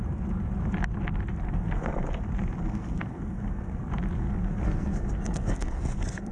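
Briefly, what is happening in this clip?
Snowstorm wind buffeting the camera microphone while cycling: a loud, steady low rumble.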